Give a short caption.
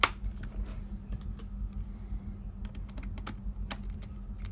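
Laptop hard-drive access cover being pressed back into place on the underside of a Lenovo IdeaPad 510: scattered light plastic clicks and taps from the cover's clips and fingers on the case.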